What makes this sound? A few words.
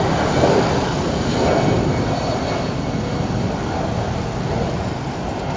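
traffic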